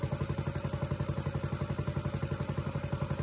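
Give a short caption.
Small single-cylinder engine on a garden tiller running steadily, warming up after a cold start.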